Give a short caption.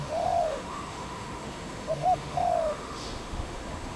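Spotted dove cooing.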